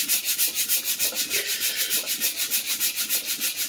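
Hand sanding of a wooden Telecaster guitar body with a sanding disc on a hand-held pad: quick, even back-and-forth rubbing strokes, several a second. The sanding smooths down glue-and-sawdust filler in tear-out on the body's top.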